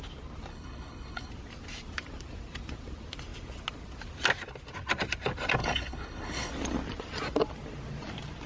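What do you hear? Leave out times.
Heavy-duty electromechanical EP37 turn-signal flasher clicking in a steady rhythm as the turn signals flash. A few much louder sharp clicks stand out among the ticks, from the flasher being plugged into its socket and the turn-signal lever being switched.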